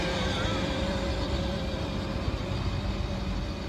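A distant engine drones steadily at one pitch over a low rumble, with a single knock right at the start.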